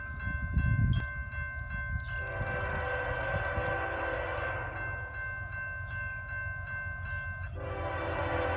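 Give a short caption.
Railroad crossing bell ringing steadily while an approaching CSX freight locomotive sounds its air horn.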